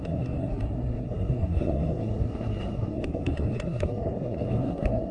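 Fat bike riding over snow: a steady low rumble of wind on the microphone and the wide tyres rolling, with a faint steady hum and scattered sharp clicks.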